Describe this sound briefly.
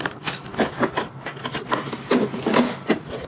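Hands handling white plastic storage drawers and nested plastic mixing bowls: a run of light plastic knocks, clicks and scrapes.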